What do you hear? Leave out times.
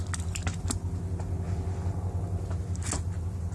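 A few sharp clicks and light knocks from hands and parts being handled.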